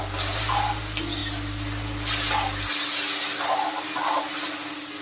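A spoon stirring and scraping through a spiced tomato masala in a cooking pan, with repeated short scrapes and clinks against the pan.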